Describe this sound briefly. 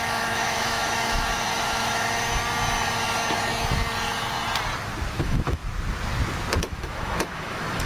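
Master 1500-watt heat gun running steadily, its fan blowing with a motor hum, heating a vinyl decal on the car's paint.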